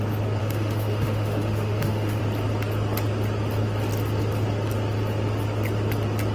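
British Shorthair cat licking paste from a squeeze-tube treat: small wet smacking clicks of the tongue, over a steady low hum.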